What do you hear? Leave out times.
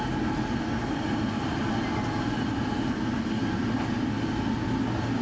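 Cubes of stinky tofu deep-frying in woks of hot oil at a street-food stall, giving a steady, continuous frying noise over a constant low rumble.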